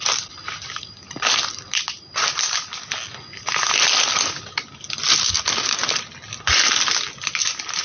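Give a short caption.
Footsteps crunching through a thick layer of dry fallen leaves, one crunch with each step at a walking pace.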